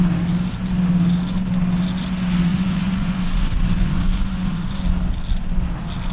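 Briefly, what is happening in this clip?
Claas Jaguar 950 forage harvester running under load as it chops grass, its engine and chopper making a loud, steady drone with a slight pulsing. The Fendt tractor pulling the silage wagon runs alongside it.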